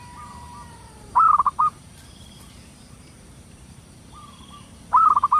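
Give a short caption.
Zebra dove (perkutut) calling.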